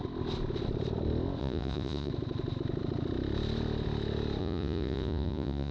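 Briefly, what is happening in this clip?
A 280cc two-stroke trials motorcycle engine running under a rider, its revs rising and falling.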